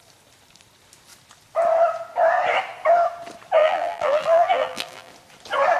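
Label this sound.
dog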